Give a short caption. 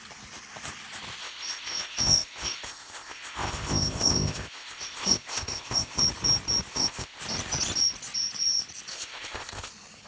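Ultrasonic dental scaler cleaning tartar off a dog's teeth: the hiss of its water spray and a high whine that comes and goes in short spells, with scraping clicks as the tip works against the teeth.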